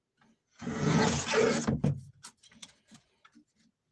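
Paper cutter's guillotine blade shearing through a strip of aluminum flashing: one loud cut about a second long, then a string of light clicks and taps as the strip and cutter arm are handled.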